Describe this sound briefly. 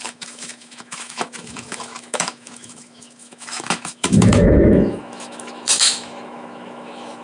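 Plastic cling film crinkling and rustling as it is stretched and smoothed over a bamboo sushi rolling mat, with scattered light taps and clicks.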